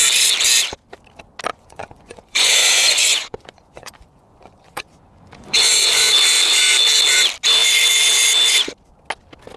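Cordless angle grinder cutting the head off a bolt held in a vise, in four bursts with a steady high whine: one at the start, one about three seconds in, and two back to back from about six to nine seconds in. Light clicks and knocks come between the cuts.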